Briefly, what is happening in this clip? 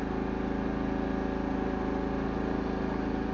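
John Deere 170 lawn tractor's engine running under way.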